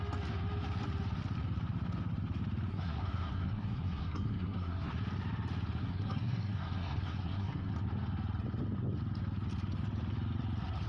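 Small motorcycle engine running steadily at low speed on a rough dirt track, heard from the rider's seat, with a noisy rushing over the top.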